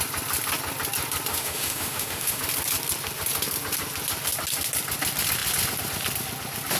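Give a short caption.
Walking tractor's single-cylinder diesel engine running at a steady low speed as the tractor pulls its trailer past, with sharp clicks and rattles over the engine beat.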